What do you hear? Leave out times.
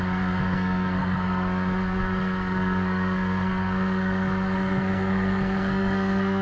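Youth ATV engine running at a steady, held speed while riding, heard close up from on board; its pitch barely changes throughout.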